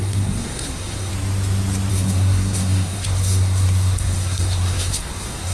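Scattered light clicks and taps from stiff plastic model-kit parts being handled as a Master Grade Gundam hand is worked onto the grip peg of a bazooka. Under them runs a steady low electrical hum.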